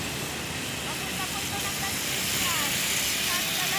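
Steady wind rush and road noise from riding a motor scooter in traffic, with the scooter's engine running underneath. Faint voices come through in the middle.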